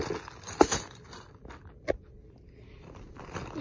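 Plastic rustling and handling noise as a zip bag of plastic fraction tiles is taken out of a plastic storage bin. Two sharp clicks stand out, the louder a little under a second in and another about two seconds in.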